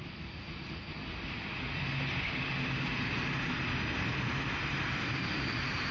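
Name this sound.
diesel locomotive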